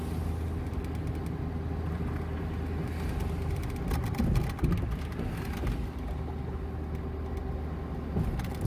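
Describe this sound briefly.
Road and engine noise heard inside a moving car's cabin.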